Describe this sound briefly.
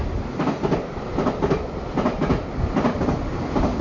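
EF210 electric locomotive and its freight train passing through a station at high speed.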